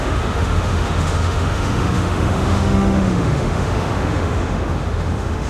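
Steady city street traffic noise, a low rumble of passing cars.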